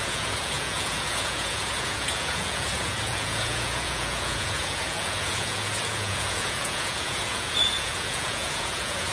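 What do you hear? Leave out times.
Heavy rain falling steadily on corrugated metal roofs and the street.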